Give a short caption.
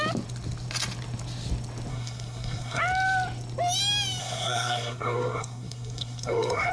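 Kittens mewing repeatedly.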